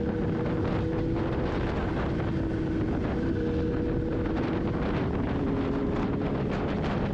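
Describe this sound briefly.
Kawasaki Z H2's supercharged inline-four engine running at a steady cruise of about 75–80 km/h in fourth gear, its note holding nearly level throughout. Heavy wind noise on the microphone runs underneath.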